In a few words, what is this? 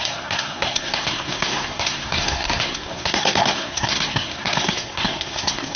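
footsteps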